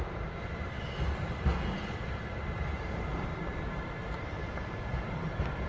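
Siemens Vectron electric locomotive rolling slowly over station points with a steady low rumble, a faint steady high-pitched tone and a few light clicks.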